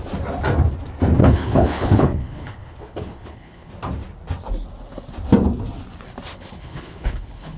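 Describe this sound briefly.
Upholstered seat cushions and a padded backrest being shoved and set back into place on a boat's dinette, giving a series of thumps and knocks.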